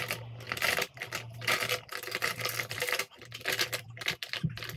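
Irregular clicking and rustling from things being handled close to the phone's microphone, over a steady low hum.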